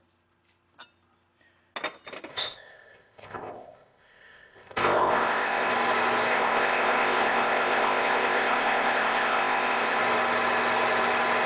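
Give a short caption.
A few clicks and knocks as the brass rod is set in the chuck by hand.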